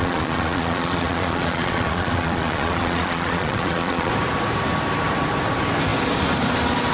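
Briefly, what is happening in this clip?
Steady mechanical din of an automatic wood edge-gluing and panel-cutting line running, with faint steady motor hums and a few short high hisses.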